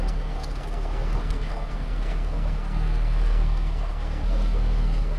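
Small boat's outboard motor running steadily under way, with water rushing along the hull; the engine gets a little louder about four seconds in.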